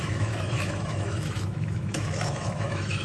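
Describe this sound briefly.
A metal spoon stirring and scraping wet semolina halwa mixture in a steel kadai as sugar is poured in, with small clinks of spoon against pan. A steady low hum runs underneath.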